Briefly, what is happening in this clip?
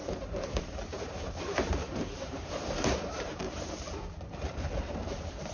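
Latex balloons rubbing and squeaking against each other as hands press them into place on a balloon column, with a few sharp taps.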